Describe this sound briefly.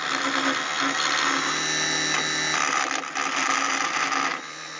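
Mini wood lathe running with a steady motor hum while a hand-held turning chisel cuts a small spinning wooden handle.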